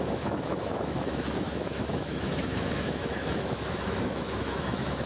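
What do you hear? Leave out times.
Steady engine drone with road and wind noise, heard from inside a vehicle climbing a mountain road.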